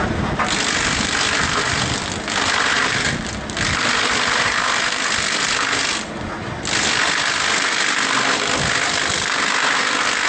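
Butt end reducer's milling shaft, set beneath the log, cutting the root flare off a log held in a crane grapple, a loud steady chipping of wood. It drops away briefly about three seconds in and again about six seconds in.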